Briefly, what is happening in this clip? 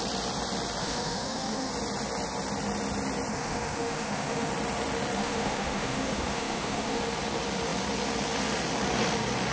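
Pressure washer running steadily: an engine hum under the hiss of high-pressure water spraying onto concrete through a surface cleaner.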